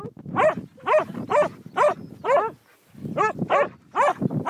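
Dog barking repeatedly, about two short barks a second with a brief pause about two and a half seconds in.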